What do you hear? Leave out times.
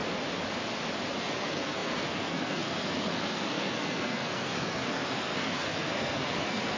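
Steady rush of the Maligne River's fast-flowing water pouring through a narrow canyon in cascades and falls.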